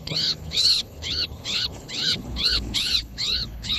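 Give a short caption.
Bird-lure recording of a young bird's distress calls.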